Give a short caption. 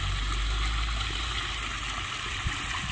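Water of a garden rock waterfall pouring down stone steps into a shallow pool, a steady splashing rush.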